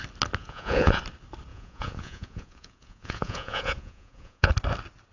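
Handling noise from a small camera being moved and covered close to its microphone: irregular rustling, scraping and knocks in a handful of separate bursts.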